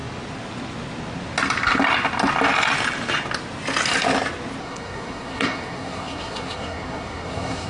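Small steel parts of a disassembled Leatherman Wave multi-tool clinking and clattering against each other as they are handled, in two short spells, followed by a single sharp metallic click.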